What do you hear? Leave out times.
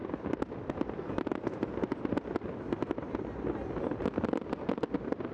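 Fireworks display: a dense, continuous barrage of bangs and crackling with no break.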